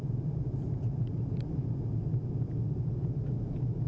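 Steady low rumble of an airliner's cabin noise in cruise flight, heard from inside the cabin.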